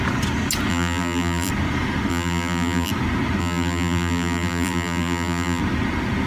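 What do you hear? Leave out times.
Steady low rumble of a car idling, heard inside the cabin.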